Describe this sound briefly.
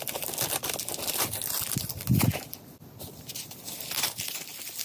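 Plastic wrap and paper stuffing crinkling and rustling in close-up as they are pulled off and out of a new leather shoulder bag by hand. Scattered crackles are heard throughout, with a few soft thumps from handling the bag.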